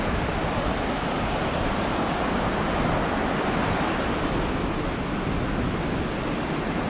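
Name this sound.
surf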